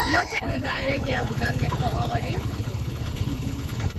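A small vehicle engine idling close by with an even low pulse, under people talking.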